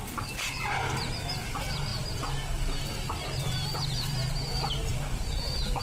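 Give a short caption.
Chickens clucking and cheeping: a steady run of short, high-pitched falling chirps with a few lower clucks, over a low steady hum.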